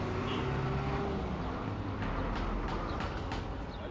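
Building-site background noise: a steady low engine-like rumble, joined about halfway through by light, evenly spaced knocks, about three a second.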